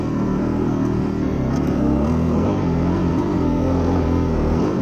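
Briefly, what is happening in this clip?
GasGas 250 enduro motorcycle engine running under way, its pitch rising and falling again and again with the throttle.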